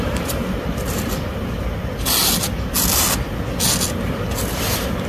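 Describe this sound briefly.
A gloved hand sliding and rubbing small pieces of net mesh fabric across a cloth surface.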